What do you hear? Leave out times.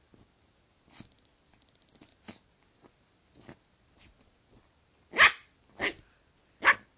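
Schipperke puppy sniffing and snuffling at a pillow.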